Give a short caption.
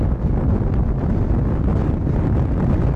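Loud, steady wind rush on the microphone from riding a Vespa scooter at road speed, with the scooter's engine running underneath.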